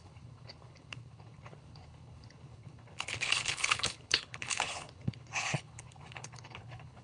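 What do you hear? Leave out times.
Close-up crunching and chewing of a toasted sandwich with a crisp garlic-buttered crust.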